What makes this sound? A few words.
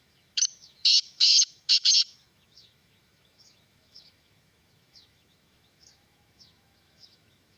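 francolin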